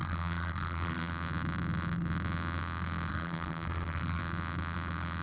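Light aircraft's piston engine and propeller running steadily in flight, a loud, even drone with airflow rushing past the cockpit.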